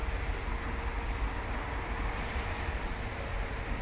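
Steady low rumble of rail and road traffic around an elevated metro line, with no single event standing out. A faint steady hum fades out in the first second or so.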